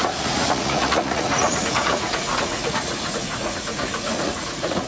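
0-6-0 steam tank locomotive on the move: steady hissing of steam with a run of irregular sharp chuffs and clanks from its running gear on the rails.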